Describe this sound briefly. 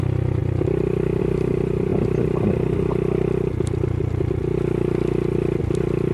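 Honda Monkey 110's small single-cylinder four-stroke engine pulling away and shifting up.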